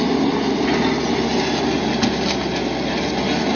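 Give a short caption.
Forestry forwarder's diesel engine running under load as it drags a pair of toothed disc trenchers through the forest floor to prepare the soil for replanting.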